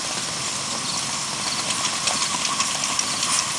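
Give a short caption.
7-1/4 inch gauge live steam locomotives running.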